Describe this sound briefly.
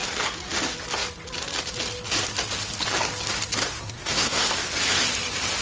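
Clear plastic bag crinkling and crumpling as a desktop satellite speaker is unwrapped from it by hand.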